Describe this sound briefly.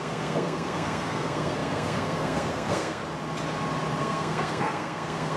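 Hardwood sawmill machinery running steadily: the log carriage and its hydraulics working a large oak log, over a constant machine hum.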